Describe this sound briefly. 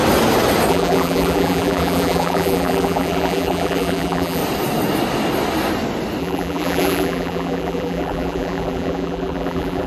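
New York City subway train running along a station platform.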